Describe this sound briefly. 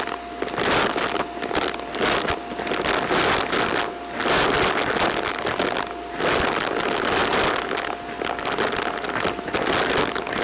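Bagless upright vacuum cleaner running with a steady motor whine while debris sucked through its hose rattles and clatters into the clear plastic dust bin. The clatter comes in dense, irregular bursts with a few brief lulls.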